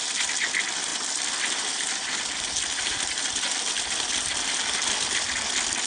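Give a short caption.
Tap water gushing from an outdoor standpipe and splashing onto leafy greens in a woven basket as they are rinsed by hand.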